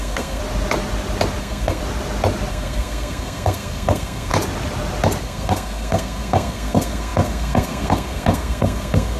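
Hand hoe striking garden soil in a steady rhythm: sharp strikes about two a second, growing louder and a little quicker from about three and a half seconds in, then stopping shortly before the end.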